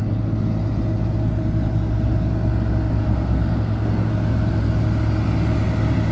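Vehicle engine idling: a steady low hum.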